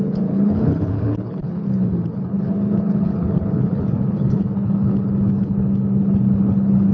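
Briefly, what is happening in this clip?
Fourth-generation Chevrolet Camaro Z28's 5.7-litre V8 heard from inside the cabin under hard track driving, the engine note climbing and dropping with throttle and gear changes.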